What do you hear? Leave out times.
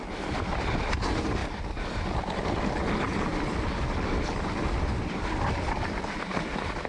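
A Specialized Turbo Levo electric mountain bike ridden over a rough dirt and gravel forest trail: a steady rumble of tyres and frame, dense with small rattles and knocks, and wind buffeting the microphone.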